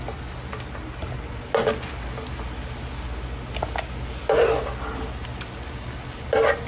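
Metal slotted spoon knocking and scraping against a pan of steamed chicken pieces as they are scooped out: three sharp clanks, each with a short ring, over a low steady hum.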